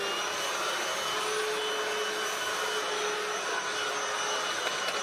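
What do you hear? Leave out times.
DEIK 2-in-1 cordless stick vacuum switched on in continuous mode.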